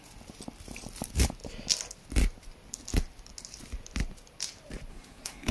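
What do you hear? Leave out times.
Pine needles being pulled off the stem of a pine cutting.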